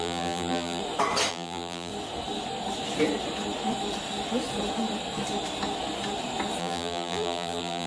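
Stand mixer's motor running at low speed, its dough hook kneading a stiff one-kilo batch of brioche dough before the butter is added: a steady hum with a constant tone. It drops out for a moment near the end.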